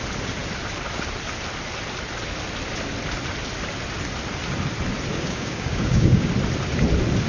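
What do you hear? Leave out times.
Steady rain falling.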